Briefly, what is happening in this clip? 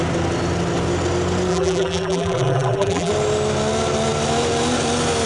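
Dodge Ram pro stock diesel pulling truck's engine held at full throttle under load.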